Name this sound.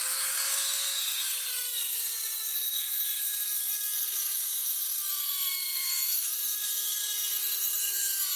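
rotary tool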